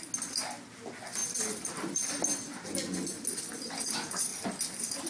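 Two Shih Tzus play-fighting, making short, irregular vocal noises, with many quick sharp clicks throughout.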